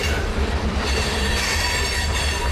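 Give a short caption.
Cascade and Columbia River Railroad freight train rolling by, its steel wheels squealing in repeated short spells over a steady low rumble.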